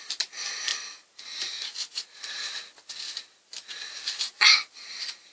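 Scissors cutting through the yarn wound on a pom-pom maker: a series of short snipping strokes, about one a second with brief pauses between. The loudest snip comes about four and a half seconds in.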